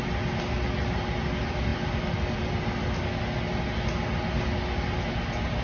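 Steady low room noise with a faint constant hum, broken only by a few faint ticks.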